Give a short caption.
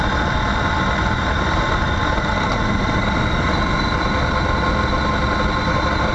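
Motorcycle engine running steadily while riding along a gravel track, over a constant rush of noise. Its pitch holds even, with no shifting or revving.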